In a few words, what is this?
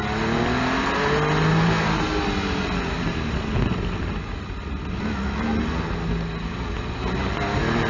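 three-wheeled motorcycle engine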